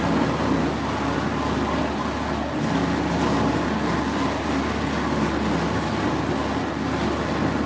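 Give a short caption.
Meatball bowl cutter running steadily, its belt-driven rotating bowl and blades chopping meat into paste.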